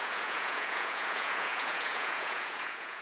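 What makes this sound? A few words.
applause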